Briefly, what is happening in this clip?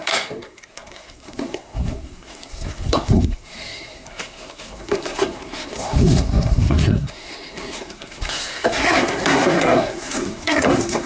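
Wiring harness being pulled and fed through the openings in a steel truck tailgate: irregular rubbing, scraping and rustling of wires and plastic connectors against metal.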